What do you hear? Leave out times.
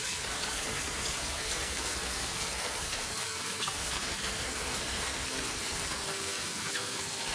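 Steady, even rushing hiss of a storm at sea, like heavy rain, holding one level throughout.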